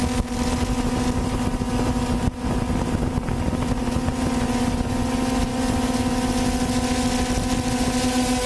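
Hovering multirotor camera drone's motors and propellers, heard from the onboard camera: a steady buzzing hum that holds one pitch, over a low rumble of wind on the microphone.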